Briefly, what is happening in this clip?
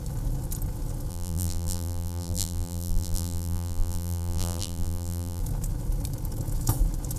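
Wood fire burning, with a steady low rumble and frequent sharp crackles and pops.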